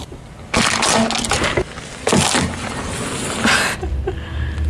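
A car tyre rolling over a pile of small brittle brown pieces, crunching and cracking them in bursts about a second in and again around two and a half seconds, with a shorter crackle near four seconds.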